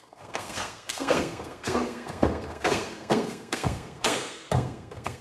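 Kenpo self-defence technique performed at speed on a padded mat: about a dozen sharp slaps and thuds in quick, uneven succession as strikes land on the partner's body and gi, feet pound the mat, and the partner is taken down onto the mat and stomped at.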